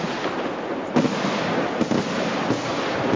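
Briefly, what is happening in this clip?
Dense fireworks barrage: aerial shells bursting one after another in rapid, unbroken succession, a continuous run of bangs with no pause.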